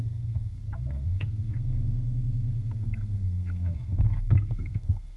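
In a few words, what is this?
boat hull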